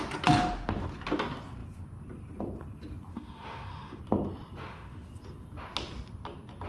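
Scattered light knocks and taps of handling as an electrical power cord is wound around a perforated steel hanger strap, with a few clicks near the end as its plug is fitted into a ceiling outlet.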